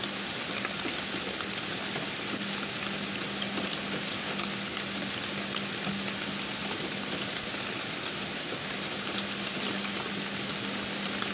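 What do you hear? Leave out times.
Steady rain: an even hiss dotted with many small drop ticks.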